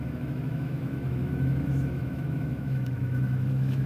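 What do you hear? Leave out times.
Mercedes-Benz Citaro city bus's diesel engine idling at a stop.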